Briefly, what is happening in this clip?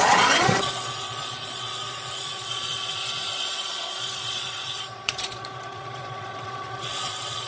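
Table saw running with a steady whine while ripping thin strips of wood. The harsher cutting noise comes and goes over several passes.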